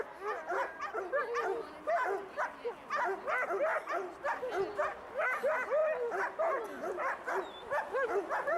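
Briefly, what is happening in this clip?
German shepherd barking without a break in rapid, excited barks with yips and whines between them, at the decoy during protection training.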